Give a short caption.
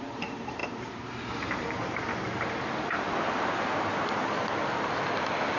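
Steady outdoor rushing noise of wind and distant road traffic.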